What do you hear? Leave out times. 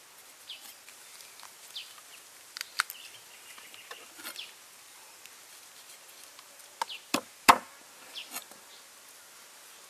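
Outdoor ambience of birds chirping and insects, with scattered taps and a few sharp knocks.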